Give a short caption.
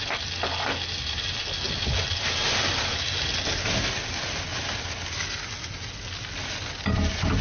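Butter melting in a frying pan over a gas burner.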